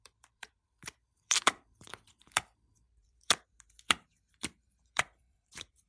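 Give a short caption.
Sticky slime being pressed out of a plastic tray and squeezed by hand.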